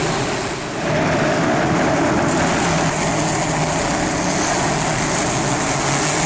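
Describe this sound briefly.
V8 engines of a pack of dirt modified race cars running at racing speed, passing close by one after another.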